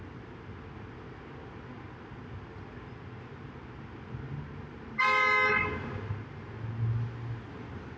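A single short, loud toot of a steady horn-like tone, lasting about half a second, about four and a half seconds in, over otherwise quiet room tone.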